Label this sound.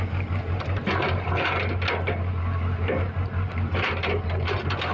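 engine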